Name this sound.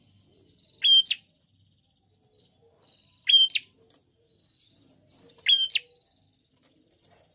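songbird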